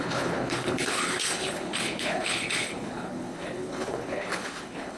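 Hands handling a shotgun microphone and its small parts in a foam-lined box: a quick string of clicks and light clinks, some with a slight ring, over about two and a half seconds, then quieter handling.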